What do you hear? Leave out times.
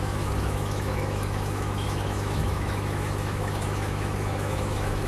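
Aquarium filter or pump running: a steady rush of moving water over a constant low hum.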